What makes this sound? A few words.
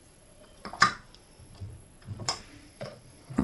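sewing machine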